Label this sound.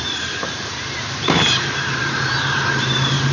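car door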